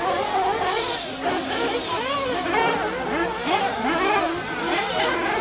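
Several 1/8-scale nitro RC buggy engines buzzing at high revs, their pitch rising and falling over and over as the cars accelerate and brake around the track.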